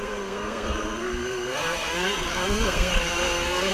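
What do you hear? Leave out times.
Motocross bike engine under hard throttle, its pitch rising and falling as the rider accelerates and shifts.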